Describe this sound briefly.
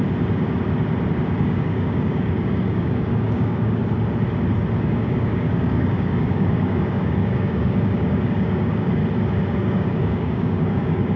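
Mercedes-Benz O 405 city bus's diesel engine running steadily, heard from inside the passenger cabin as a deep, even drone with road and body noise.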